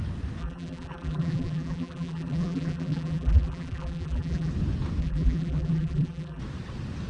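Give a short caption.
Steady rain falling.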